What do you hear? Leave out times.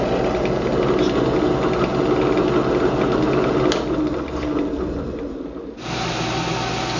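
Belt grinder running as a pair of laminated-wood razor scales, glued together, are ground to shape against the belt.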